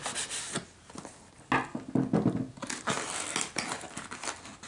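A taped cardboard shipping box being pulled open by hand: the flaps rustle, crinkle and tear loose, with a sharp snap about one and a half seconds in.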